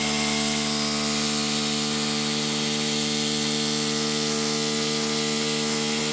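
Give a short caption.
Corded electric drill boring into a tiled bathroom wall.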